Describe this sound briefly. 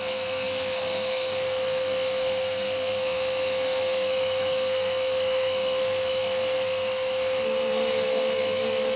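Vacuum cleaner running, its hose nozzle held over a PS3 Super Slim's casing to suck out dust: a steady whine over a rush of air.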